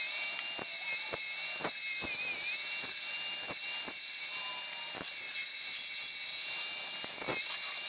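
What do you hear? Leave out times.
Bandsaw running, its blade cutting through a sheet of Micarta to free knife scales: a steady high whine over a hiss, with many small ticks. The whine dips briefly in pitch a few times.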